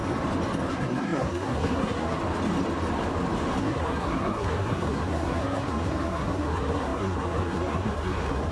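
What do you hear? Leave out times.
Vintage motor railcar riding along the track, heard from inside its cab: a steady engine hum with the clickety-clack of the wheels over rail joints.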